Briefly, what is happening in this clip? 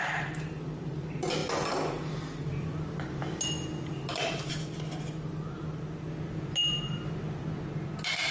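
Ceramic bowls and utensils being set down and knocked against a wooden cutting board: about a dozen scattered sharp knocks and clinks, a few ringing briefly like struck crockery. A steady low hum runs underneath.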